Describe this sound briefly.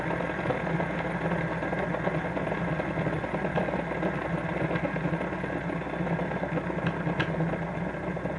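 Metal two-lobe fidget spinner whirring steadily on its bearing as it spins down, slowly getting quieter, with a few faint clicks along the way.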